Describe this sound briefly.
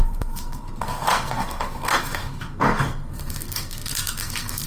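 Wrapping on a box of hockey trading cards and its packs crinkling and tearing as it is opened by hand, with several short, sharp rips spread through the crinkling.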